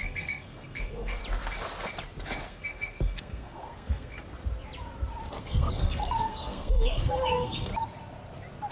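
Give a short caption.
Outdoor birds calling and chirping over a steady high insect drone.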